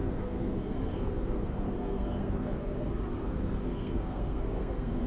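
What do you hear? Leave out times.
Steady high-pitched insect trilling, taken for crickets, over a low steady hum, with a few faint light scrapes as a steel spoon stirs onion and mint masala in a steel pressure cooker.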